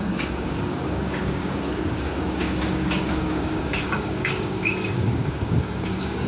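CLAAS Lexion 670 combine harvester driving past at close range, its diesel engine running steadily, with scattered rattles and clanks through it.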